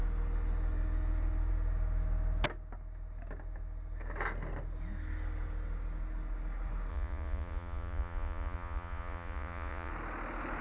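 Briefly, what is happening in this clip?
A large engine idling steadily.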